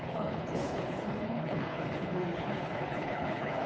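Berner Oberland Bahn passenger train running along the track, heard from inside the carriage: a steady rumble of wheels on rails with a few faint clicks.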